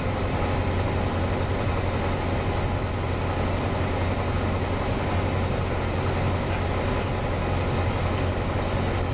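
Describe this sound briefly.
Piper PA-28's piston engine and propeller droning steadily, heard inside the cabin.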